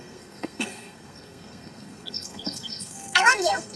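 A songbird singing a run of quick, high chirping notes about halfway through, followed near the end by a short burst of a person's voice.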